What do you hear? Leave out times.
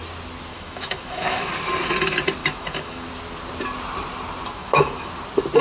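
A pen scratching and rubbing on a wooden board in short strokes as it is drawn around a metal mess tin.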